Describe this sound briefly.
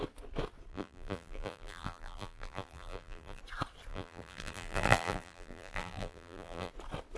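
Crunching and chewing of a basil-seed ice block.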